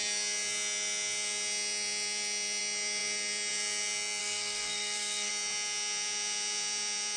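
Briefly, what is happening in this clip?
Spindle moulder (wood shaper) with a stacked box-combing cutter set running at speed, a steady whine.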